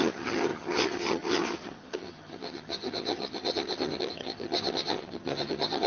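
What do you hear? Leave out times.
A deer bone rubbed in quick back-and-forth strokes over the shell cordovan leather of an Alden 990 shoe, slicking and burnishing the leather to smooth out scratches.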